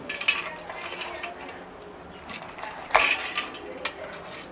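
Knife and metal dishes clinking and tapping while gar fish are cut and scored, with one louder knock about two and a half seconds in.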